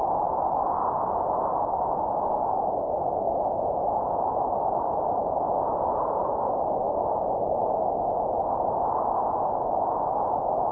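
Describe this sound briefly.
Steady rushing noise, filtered into a narrow mid-pitched band, as a sound-design drone.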